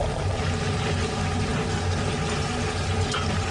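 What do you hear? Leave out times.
Food deep-frying in hot oil: a steady sizzle, with a few sharp clicks of utensils.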